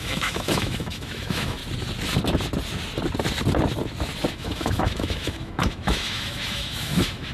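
Handling noises as a foam sleeping pad is laid over a plastic storage bin: rustling and scraping with scattered light knocks, the sharpest about three and a half seconds in and again about five and a half seconds in.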